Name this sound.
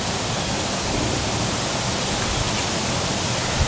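ambient noise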